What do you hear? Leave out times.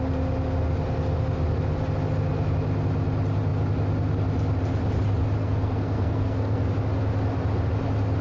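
Scania K320UB city bus under way, heard from inside the passenger saloon: its diesel engine and ZF Ecolife automatic transmission running with a steady low drone and a held humming tone.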